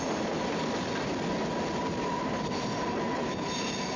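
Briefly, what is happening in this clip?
Covered hopper cars of a grain train rolling past on a curve: a continuous rumble of steel wheels on rail.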